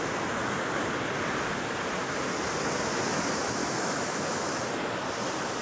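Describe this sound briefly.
Steady rush of a broad waterfall and the fast river water below it, an even noise that holds at one level throughout.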